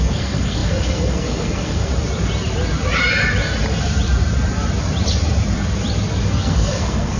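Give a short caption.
Short, high, downward-sweeping animal chirps repeated throughout over a steady low rumble.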